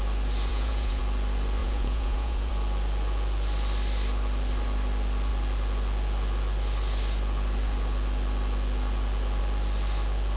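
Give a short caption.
Steady low electrical hum with a faint whir, unchanging throughout.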